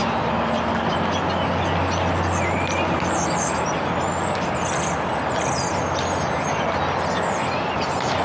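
Small birds chirping over a steady low outdoor rumble, with two sharp knocks, a faint one about two and a half seconds in and a louder one near the end.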